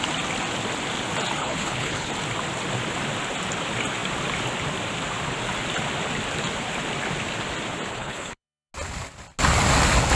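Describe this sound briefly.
Shallow brook rippling over mossy rocks: a steady rush of running water.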